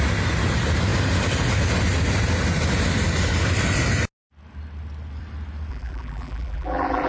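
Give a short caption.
A passing freight train's steady rumble, cut off suddenly.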